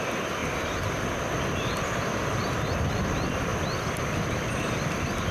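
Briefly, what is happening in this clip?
Forest ambience: a steady high-pitched drone throughout, with short faint chirps scattered through it, over a low rumble like wind on the microphone.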